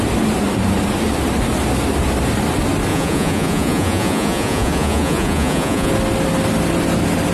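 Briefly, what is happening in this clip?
Steady loud rushing of a large dyno-cell cooling fan blowing air at the truck, with the Hilux's 2.8-litre diesel engine running underneath.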